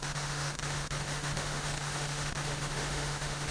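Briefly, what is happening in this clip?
Wind rushing hard over the microphone of a wing-mounted camera on a flying RC airplane, over the steady hum of the electric motor and propeller.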